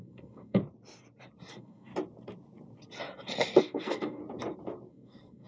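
Movement noise from someone moving about close to the phone: a few dull thumps in the first couple of seconds, then a stretch of rustling about halfway through.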